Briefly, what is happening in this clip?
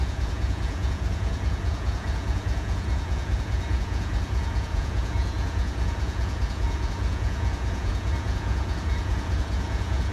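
CSX diesel-electric locomotive running out of sight, a steady low engine rumble throughout.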